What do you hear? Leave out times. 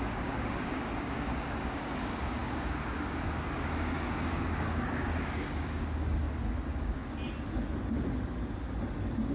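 Steady road traffic, cars passing continuously.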